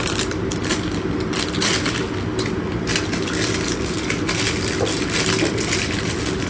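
Plastic packaging of an Angry Birds Mash'ems toy crinkling and rustling as it is opened and handled, in irregular crackles.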